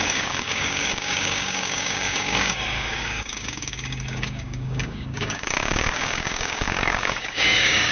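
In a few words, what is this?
jackhammer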